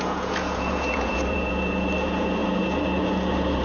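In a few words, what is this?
footsteps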